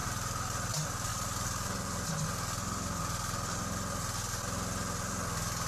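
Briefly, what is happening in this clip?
Small engine running steadily to drive a homemade backhoe's hydraulics.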